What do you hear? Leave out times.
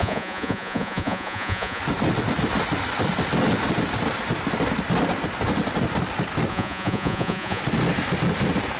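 Kerala temple fireworks (vedikkettu) going off in a dense, continuous barrage, the bangs following so fast that they run together into one unbroken crackle.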